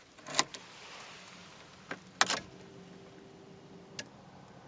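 Ignition key of a 2013 Skoda Fabia going into the steering-column lock and being turned to the on position: a few sharp clicks and clacks spread over several seconds, with a faint steady hum lasting about a second and a half between the last two.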